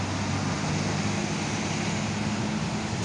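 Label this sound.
vehicle engine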